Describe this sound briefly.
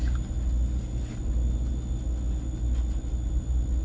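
Steady low background rumble, with a few faint clicks.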